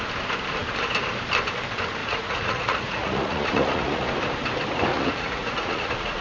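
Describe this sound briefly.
Steady rain from a thunderstorm, an even rushing hiss with many small ticks of drops striking nearby surfaces.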